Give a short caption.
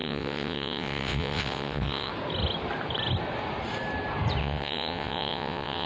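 Insects chirping in short high bursts, repeated in little groups, over a steady hum, with a few faint knocks.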